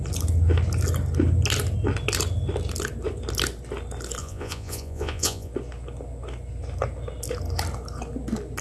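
A person chewing with the mouth closed: irregular soft crunches and mouth clicks.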